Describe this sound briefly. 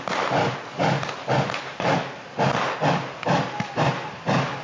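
1916 Vulcan 2-6-2 Prairie-type steam locomotive No. 4 chuffing hard as it pulls its train away.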